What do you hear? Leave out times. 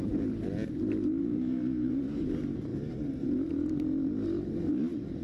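Dirt bike engine run hard in an off-road race, heard close up from the rider's own bike: it comes in suddenly, revs rise and fall as it shifts through the gears.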